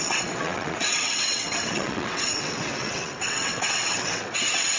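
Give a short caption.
Freight train of tank wagons rolling past close by, with a steady rumble of steel wheels on the rails.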